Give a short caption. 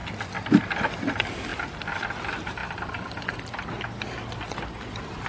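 Goats crowding at a wooden fence and eating blueberries from a hand: many irregular close clicks, crackles and rustles, with a few louder knocks.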